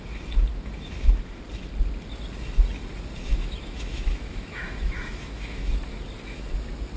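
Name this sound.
camera handling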